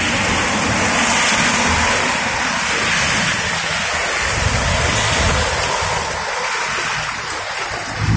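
Steady hiss of heavy rain falling, with low rumbles coming and going underneath.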